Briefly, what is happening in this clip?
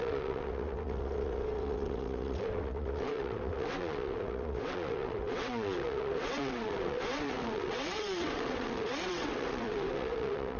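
Suzuki GSX-R750's inline-four engine revved in repeated quick throttle blips through an Akrapovic Megaphone exhaust, each rev rising and dropping back, sometimes several in a row.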